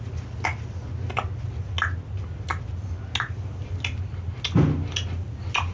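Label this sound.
clicks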